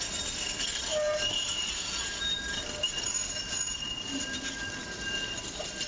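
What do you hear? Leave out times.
Tatra T5C5 trams' steel wheels squealing on tight curved track: several high, steady squeal tones that start and stop one after another, over the rumble of the trams rolling, with a few sharp clacks from the wheels on the rails.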